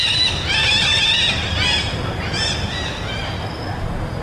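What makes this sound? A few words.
animal calls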